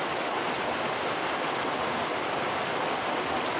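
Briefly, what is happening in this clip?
Steady rain falling: an even, unbroken hiss of rain on surfaces, with faint drop ticks now and then.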